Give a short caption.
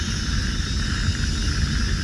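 Zip-line trolley pulleys running fast along the steel cable, a steady high whine, over heavy wind rushing on the microphone.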